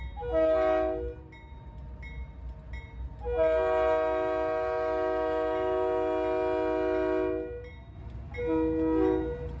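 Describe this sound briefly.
Leslie RS-3K three-chime locomotive horn sounding a grade-crossing sequence: two long blasts, a short one, a long one and a final short one. A crossing bell dings steadily between the blasts.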